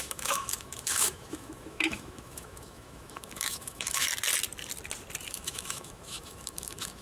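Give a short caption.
An onion being cut with a knife on a wooden chopping board and its dry, papery skin peeled and torn off by hand.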